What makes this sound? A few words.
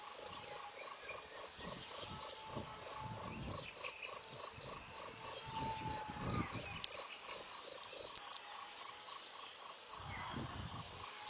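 cricket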